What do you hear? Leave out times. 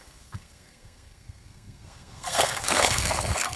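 A big hooked silver pike thrashing and splashing at the surface beside a boat.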